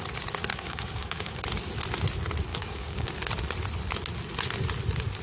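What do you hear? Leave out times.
Pile of dry fallen leaves burning, crackling with small irregular pops and clicks, over a faint low rumble.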